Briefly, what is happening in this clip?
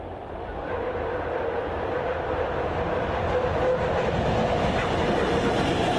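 Czech Railways diesel passenger train, a class 954 control car, a class 854 railcar and a class 814 RegioNova unit, approaching and running past.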